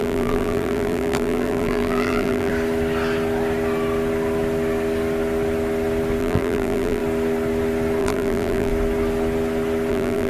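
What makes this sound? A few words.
hum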